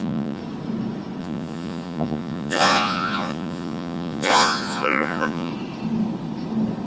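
Steady low rumble of a car's cabin while driving, with a person clearing their throat once, loudly, about two and a half seconds in.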